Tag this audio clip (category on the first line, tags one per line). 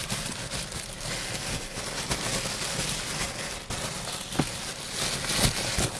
Sound effects > Objects / House appliances
crumble-plastic-bag
plastic-bag
bin-bag